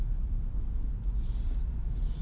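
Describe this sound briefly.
Steady low rumble of a car being driven, engine and road noise heard from inside the cabin.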